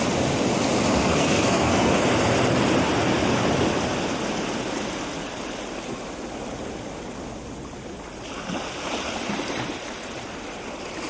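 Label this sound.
wind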